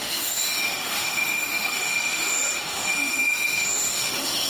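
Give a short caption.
Rumble of the running narrow-gauge tourist train, with steel wheels squealing against the rails on a curve: thin high-pitched squeals that come and go.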